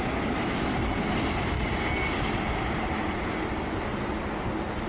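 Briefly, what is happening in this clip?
Freight train of tank and stake wagons rolling away over the rails behind an electric locomotive, its rumble slowly fading.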